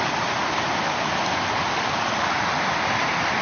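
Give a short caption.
River water rushing and churning over rocks in small rapids, a steady, even rush of white water.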